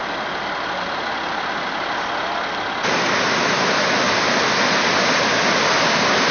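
Floodwater rushing, loud and steady from about two and a half seconds in, as it pours off the broken edge of a washed-out road into the eroded gully below. Before that, a softer steady rushing noise.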